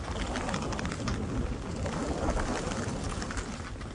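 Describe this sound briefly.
Wind rushing over the microphone of a moving skier, a steady low rumble, with the hiss and scrape of skis turning through soft new snow swelling now and then.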